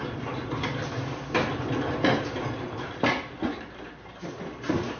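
Caster wheels of dollies rolling across a concrete floor under a vintage Bush Machine 6x6 as it is pushed by hand: a steady rumble broken by about five sharp metal clanks and knocks.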